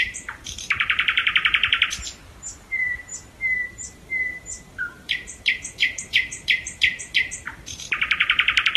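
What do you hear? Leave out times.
A nightingale singing close by: a long run of varied phrases made of rapid repeated notes, dry buzzy rattles, short whistles and hissing trills, each phrase separated by a brief pause.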